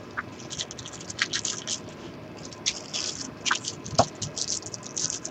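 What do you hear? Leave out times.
Gold craft foil crinkling and rustling faintly under the fingertips as it is pressed and rubbed onto tacky glue, in short scattered crackles with a few small clicks.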